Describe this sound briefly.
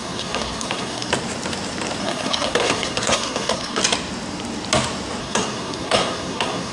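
Wire whisk stirring a thick sauce in a bowl, with scattered clinks of the whisk against the bowl.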